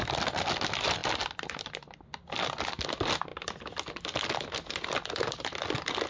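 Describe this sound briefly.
Anti-static plastic bag crinkling and rustling in irregular bursts as the graphics card inside it is handled and unwrapped.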